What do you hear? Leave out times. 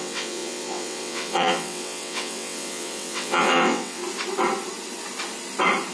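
Film soundtrack playing through a CRT television's speaker during a quiet scene.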